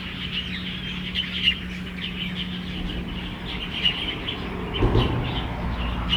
Birdsong, Traffic Sound, The weather is very hot
Zoom H2n MS +XY
9 September 2014, ~10:00